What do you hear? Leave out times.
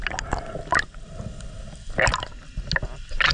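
Underwater sound through an action camera's housing: muffled water movement with a steady low rumble, broken by many sharp knocks and clicks as a diver handles speared fish on a stringer.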